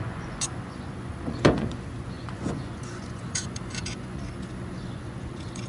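Wiss M1 aviation snips cutting 20-gauge sheet steel: a few separate sharp clicks and crunches as the blades bite through, the loudest about one and a half seconds in, over a steady low hum.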